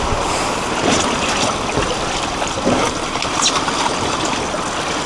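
Steady wind and sea-water noise around a small fishing boat, with a few faint clicks.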